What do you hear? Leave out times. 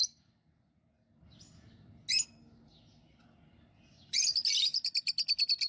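Budgerigars chattering in repeated bursts of fast, trilled notes.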